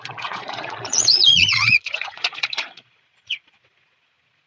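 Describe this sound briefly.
Pet otters chirping and squealing.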